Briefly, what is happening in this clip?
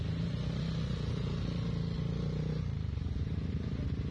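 Motorcycle engines running in slow stop-and-go traffic, a steady low drone whose pitch rises and falls now and then as the bikes creep forward.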